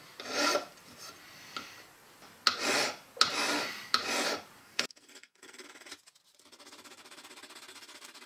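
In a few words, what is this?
file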